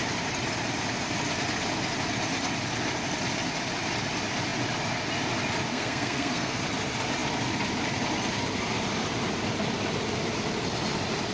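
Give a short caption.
Railway ballast cleaning machine at work: steady heavy machinery noise mixed with stone ballast being dug and poured back onto the track.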